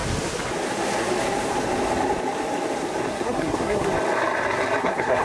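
Water rushing along the hull of an IMOCA 60 racing yacht under sail, with wind over the deck and a steady whining hum that grows louder about three and a half seconds in.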